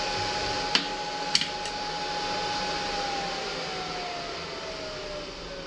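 Steady whirr of a MIG welder's cooling fan still running after the weld, its whine starting to sink in pitch about halfway through as it spins down. Two sharp metal clinks from handling the freshly welded steel piece, about half a second in and again shortly after.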